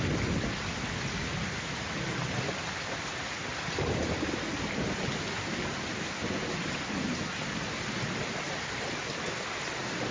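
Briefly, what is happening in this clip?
Heavy rain pouring steadily onto a metal roof, an even hiss.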